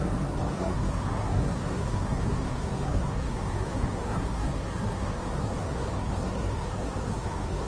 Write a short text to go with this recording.
singing bird at the grave of herbert marcuse, the city, the country & me: april 10, 2011